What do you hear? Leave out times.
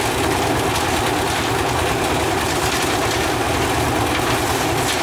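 Portable concrete mixer running steadily, its engine going and the drum turning with wet concrete and stones tumbling inside. A few sharper clatters break through now and then.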